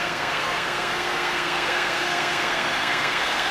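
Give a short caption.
Steady machinery noise from a ship's engine room, heard muffled through the walls of an adjoining store room.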